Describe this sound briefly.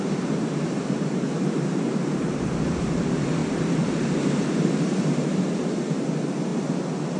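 Surf breaking on a sandy beach, a steady wash of waves that swells now and then.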